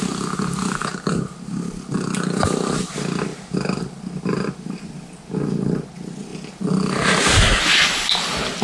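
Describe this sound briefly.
Domestic cat purring close up in pulses while it eats a scrap of raw fish off the floor.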